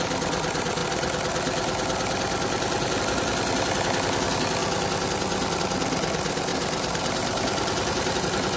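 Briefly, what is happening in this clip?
LEGO pneumatic engine running fast: its cylinder, valve and tyre flywheel make a rapid, even mechanical rattle.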